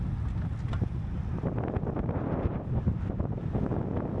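Wind buffeting the microphone of a camera on a racing bicycle moving at speed. The rushing gets fuller about two seconds in.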